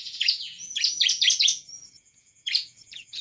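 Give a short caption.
Bar-winged prinia (ciblek) singing: repeated bursts of rapid, sharp chirps with short pauses between them.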